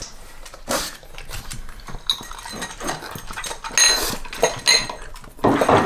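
A pug eating dry kibble from a ceramic bowl: crunching and small clicks, with two bright ringing clinks against the bowl about three and a half and four and a half seconds in.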